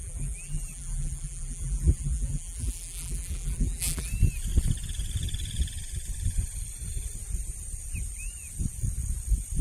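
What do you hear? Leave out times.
Outdoor wind ambience.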